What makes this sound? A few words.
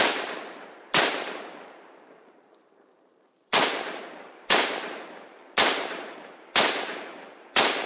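rifle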